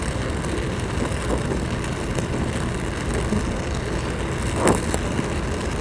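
Oxy-fuel welding torch with a #3 tip burning with a steady, even hiss while it holds the weld puddle on steel plate, with one brief faint sound about five seconds in.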